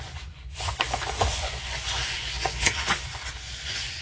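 Paper and vellum pages of a handmade junk journal being turned by hand: soft rustling and sliding, with several light taps and flaps as the pages fall.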